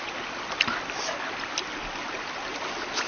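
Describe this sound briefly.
Steady rushing of river water, with a thin high tone held underneath and about five short sharp clicks scattered through it.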